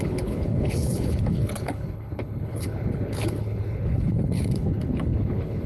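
Steady low rumble of the sport-fishing boat's engine running, with wind noise on the microphone and scattered short clicks from gear on deck.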